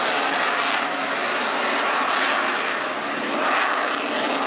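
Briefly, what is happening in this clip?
An F-22 Raptor's twin Pratt & Whitney F119 afterburning turbofans make loud, steady jet noise as the fighter manoeuvres overhead. The noise swells and eases slowly.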